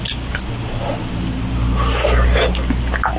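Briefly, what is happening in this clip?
A person biting and chewing pepperoni pizza with a crunchy crust close to the microphone: irregular small crunches and mouth clicks.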